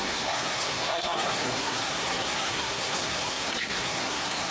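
A steady, rain-like hiss of water, with a few faint sharp ticks and a short call from a voice about a second in.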